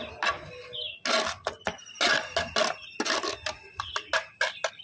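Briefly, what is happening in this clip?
Steel hand trowel slapping and scraping wet cement mortar on a concrete surface: a run of short, uneven strokes.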